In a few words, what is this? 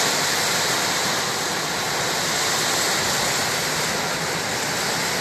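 rain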